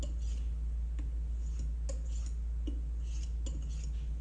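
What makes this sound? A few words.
sharpening stone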